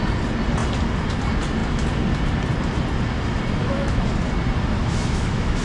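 Steady low rumbling ambience inside a large store, with faint scattered ticks over it.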